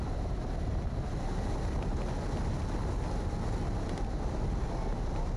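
Wind buffeting the microphone of a camera mounted on a hang glider's wing in flight: a loud, steady rush of wind noise, heaviest in the low rumble.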